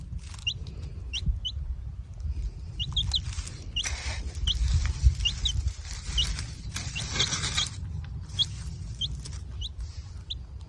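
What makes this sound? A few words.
chick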